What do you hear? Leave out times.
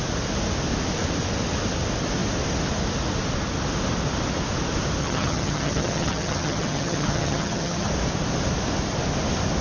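Athabasca Falls: the Athabasca River's white water pouring through the rock gorge, a loud, steady rushing that doesn't change.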